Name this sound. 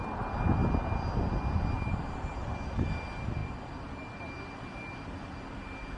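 vehicle engine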